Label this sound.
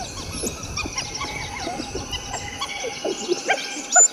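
dhole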